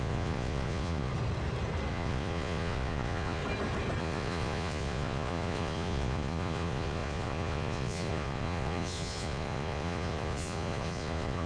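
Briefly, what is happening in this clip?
Intermodal freight cars loaded with trailers and double-stacked containers rolling past close by: a steady loud rumble and clatter of steel wheels on the rails.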